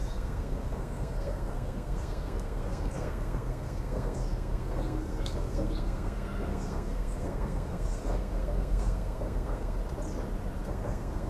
Houhokekyo songbirds on Munyeo Island (Saemangeum Area) - Houhokekyo
Saemangeum Area was formally a large wetland that supported many types of migratory and other birds. Roading has reached out over the sea and connected these small islands to the Korean mainland. The area is being heavily industrialized, and much construction can be heard in the distance as this Houhokekyo makes communication calls.
Gunsan, Jeollabuk-do, South Korea, May 2017